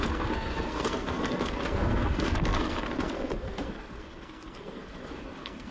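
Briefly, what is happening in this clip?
Electric mountain bike riding down a dirt-and-rock trail: a steady rushing of tyres and air, with many quick knocks and rattles from the bike over the ground.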